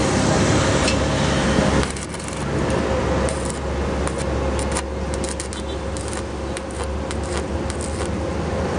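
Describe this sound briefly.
Stick-welding arc crackling and hissing as an electrode is run on steel tubing, breaking off briefly a few times and restarting.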